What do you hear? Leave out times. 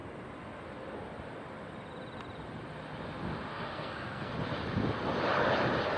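Boeing 737-800 jet engines on final approach passing close by.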